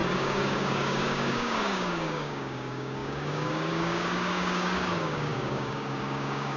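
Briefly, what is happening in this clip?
Two lifted off-road Jeeps revving hard under full load as they pull against each other through a tow strap on soft sand, their tires spinning in the sand. The engine pitch climbs and sags several times as the throttle is worked.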